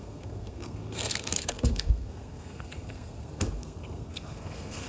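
A person chewing and biting food close to the microphone, with a cluster of crunches about a second in and a single sharp click near the four-second mark.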